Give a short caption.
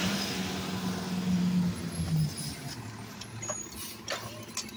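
Recycling truck's diesel engine running as the truck passes close by and pulls away.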